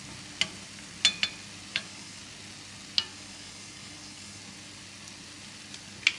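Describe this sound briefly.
A wooden spoon knocks and scrapes against a non-stick pot of steamed rice as lumps of animal fat are pressed in, a scattering of sharp clicks over a faint steady hiss.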